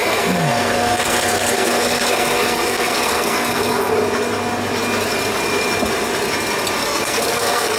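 KitchenAid Heavy Duty stand mixer running steadily, whipping egg whites in its steel bowl for an Italian meringue.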